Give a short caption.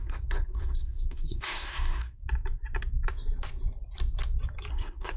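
Irregular small clicks and taps from a Torx T5 screwdriver and fingers working screws out of a MacBook Air's logic board, over a steady low hum.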